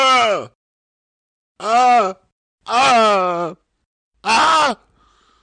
Male Screams
Can be used as a scream in the background, a queue that a male character is in trouble and so on. voice man vocal human speech
Horror, Man, Scream